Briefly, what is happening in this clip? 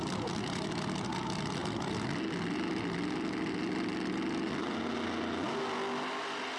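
Two Pro Nitrous drag cars' engines running loud at the starting line.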